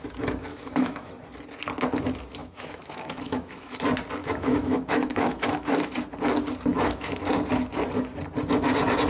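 Rolled-up sandpaper rubbed quickly back and forth inside a drilled hole in a wooden door, rapid rasping strokes that ease off for a couple of seconds early on and stop shortly before the end: the hole is being enlarged by hand for a door latch because no flat wood bit is to hand.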